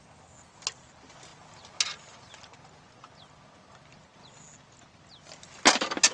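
Two faint single clicks, then a quick run of five or six sharp knocks and rattles about five and a half seconds in as a fishing rod is set down into the rod rack on the platform.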